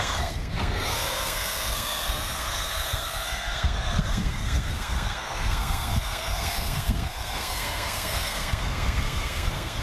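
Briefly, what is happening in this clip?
Pressure washer rinsing car-wash foam off a car: a steady hiss of spray over a low motor rumble, with a faint wavering whine.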